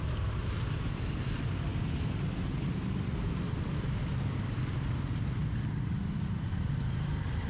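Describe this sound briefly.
Steady street traffic noise: a low, continuous rumble of passing motor vehicles.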